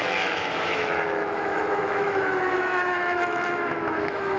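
World Superbike racing motorcycles running at speed on the circuit, their high-revving engine note falling slowly in pitch; the harsher upper part of the sound drops away about a second in.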